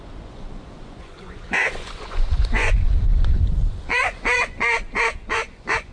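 Duck quacking: two loud quacks, then a run of six quick quacks in a row about four seconds in. A low rumble on the microphone sits under the second quack.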